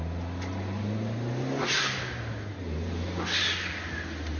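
A car engine running and revving, rising in pitch over the first second or so, with two loud whooshing sweeps about two and three and a half seconds in; it cuts off abruptly near the end.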